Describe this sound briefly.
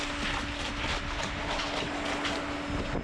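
A motor running steadily with a constant hum, over a low rumble of wind buffeting the microphone.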